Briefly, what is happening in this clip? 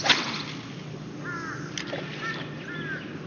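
Crows cawing in short series of two or three.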